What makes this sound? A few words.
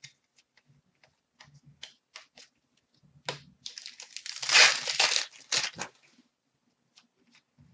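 card pack wrapper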